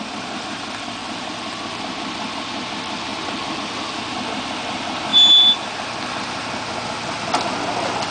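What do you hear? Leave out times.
Lifted square-body pickup truck's engine running at low speed as it crawls over a rough gravel trail, growing louder as it comes closer.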